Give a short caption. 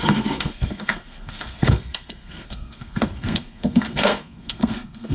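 Cordless drill-driver running a screw into the jump box's plastic case.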